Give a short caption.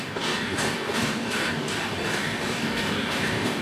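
Coaches of a long express passenger train rolling past at speed: a loud, steady rumble of wheels on rail.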